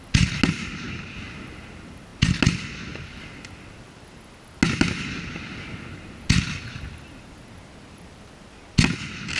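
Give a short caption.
Aerial firework shells going off in a steady sequence.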